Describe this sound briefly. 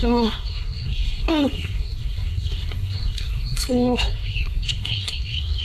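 Field insects chirring steadily, with a continuous high-pitched drone, over a low steady rumble and scattered small clicks.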